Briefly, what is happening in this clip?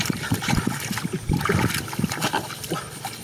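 Hands groping in shallow muddy water, making irregular small splashes and squelches.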